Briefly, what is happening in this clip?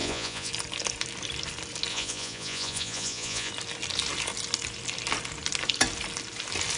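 Cornstarch-coated chicken pieces sizzling in oil in a nonstick frying pan.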